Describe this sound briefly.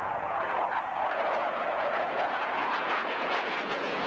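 Jet noise from an F/A-18 Hornet's twin General Electric F404 turbofan engines as the fighter flies display manoeuvres: a loud, steady rushing sound.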